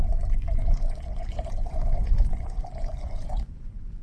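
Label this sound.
pouring water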